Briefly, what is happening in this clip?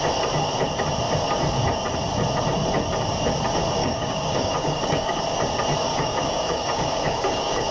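SECR H class 0-4-4 tank steam locomotive running along the line, heard from on the locomotive itself: a steady mix of wheel-on-rail clatter and steam hiss.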